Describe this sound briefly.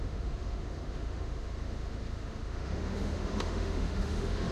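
Nissan Navara 4WD driving slowly along a rough dirt track: engine and tyre rumble with wind on the roof-mounted microphone and a few knocks from stones.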